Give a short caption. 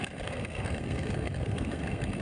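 Mountain bike riding fast down a rough dirt trail.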